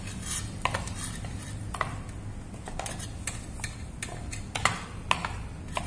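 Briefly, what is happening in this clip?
A metal teaspoon stirring in a small bowl, clinking irregularly against its sides as flour is mixed into red-coloured water to make a play dough paste.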